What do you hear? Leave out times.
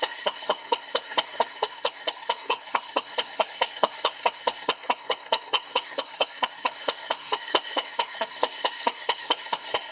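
Alyn Foundry CHUK 2 model engine running steadily.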